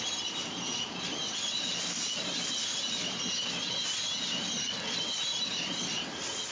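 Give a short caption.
Dry, broken hay rustling and scraping as it is pushed along a windrow, over a steady high-pitched whine.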